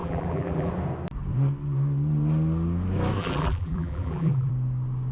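Straight-piped BMW M4 F82 twin-turbo inline-six with an AWE Track exhaust, heard loud from inside the cabin as the car accelerates. Its pitch rises and holds, turns rough and raspy about three seconds in, then drops near the end as the revs fall.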